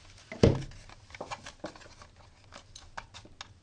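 Hands handling a hard plastic 3D-printed case and a drill battery pack: one knock about half a second in, then small scattered plastic clicks and taps as the cap of a panel-mount fuse holder is unscrewed to get at the blown fuse.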